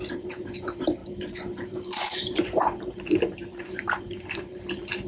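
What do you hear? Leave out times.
Close-miked eating of pani puri: crisp hollow puri shells crunching and being chewed wetly, with water dripping and splashing as puris are dipped into the spiced pani. The crunches come irregularly.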